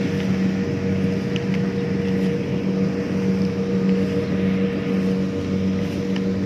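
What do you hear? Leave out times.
Rice combine harvester's diesel engine running steadily, a continuous even drone.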